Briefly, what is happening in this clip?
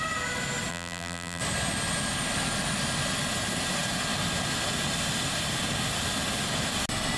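An ambulance pulls away, its engine running under a steady rush of noise.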